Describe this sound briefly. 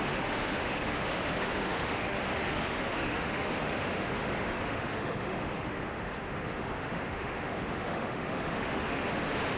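Loud rushing wind noise from airflow over a keychain camera mounted on a flying RC airplane, a steady rush with no clear engine tone, swelling slightly several times.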